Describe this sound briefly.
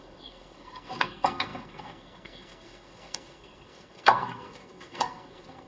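Light metallic clinks and taps as the bolts of a Ford Ranger's front brake caliper are started by hand.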